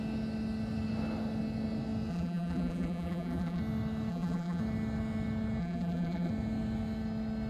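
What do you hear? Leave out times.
Northrop F-5 jets' engines running steadily at idle.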